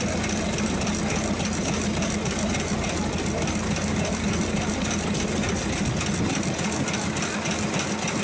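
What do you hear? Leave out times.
Shikoku 3-horsepower vintage stationary engine running steadily, a fast even run of firing beats and mechanical clatter.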